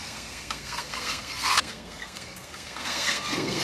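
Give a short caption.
Steel putty knife scraping and smoothing joint compound along a gypsum-board corner bead in several strokes, the finishing coat.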